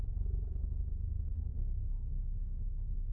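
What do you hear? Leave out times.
Steady low rumble of a Hyundai Avante AD (Elantra) heard from inside its cabin, engine and tyre noise while driving at low speed.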